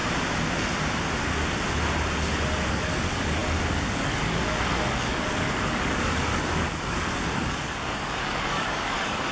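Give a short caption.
Steady rushing noise of typhoon wind and rain over a waterlogged city sidewalk, with road traffic running underneath.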